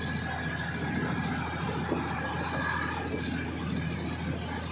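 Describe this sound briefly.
Diesel multiple-unit train running.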